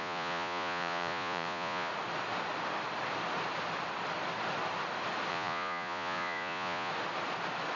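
Steady, loud rushing noise with no break, and a few brief faint high tones about five and a half to six and a half seconds in.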